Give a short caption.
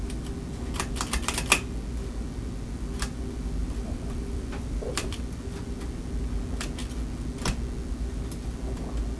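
Scattered small mechanical clicks from the number wheels and carry levers of a 1925 Burroughs Class 5 key-driven calculator being nudged with a metal pick.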